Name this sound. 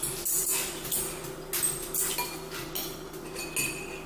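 cutlery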